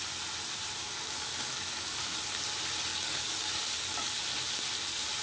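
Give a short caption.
Diced peppers, onion and chicken sizzling steadily in oil in a frying pan, stirred with a wooden spatula, with a few light knocks of the spatula against the pan.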